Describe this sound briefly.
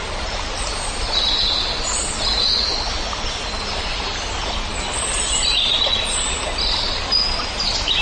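Birds calling at dusk.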